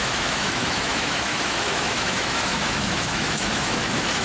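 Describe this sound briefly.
Steady rain falling.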